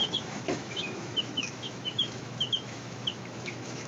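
One-week-old Brahma chicks peeping: a quick, uneven string of about a dozen short, high chirps, with a few faint clicks in between.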